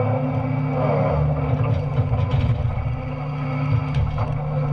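Doosan Solar 255 LC-V excavator's diesel engine running steadily under hydraulic load while its timber shear works, with a few short knocks and cracks over it.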